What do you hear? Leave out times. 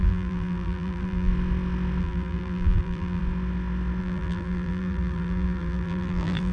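Steady hum of a small electric motor on a fishing boat, with faint clicks over it.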